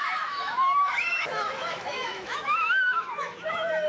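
A crowd of children shouting and squealing at play, many high voices overlapping, with loud shrieks about a second in and again around three seconds in.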